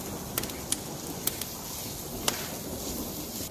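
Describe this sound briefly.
Diced fat and meat sizzling in a wide steel frying pan, a steady hiss with scattered sharp pops of spitting fat.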